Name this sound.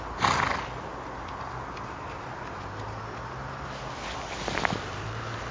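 horse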